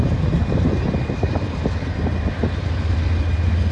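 Approaching freight train led by Norfolk Southern GE Dash 9 diesel locomotives: a steady low engine drone that grows a little louder near the end, with scattered light clicks.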